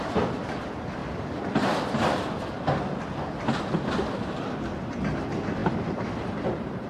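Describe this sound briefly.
Autorack freight cars rolling past on a spur track: a steady rumble of steel wheels on rail, with irregular sharp knocks throughout.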